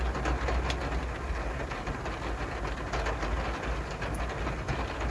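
Light rain pattering faintly on a window pane: a soft steady hiss with scattered small drop ticks, over a low rumble.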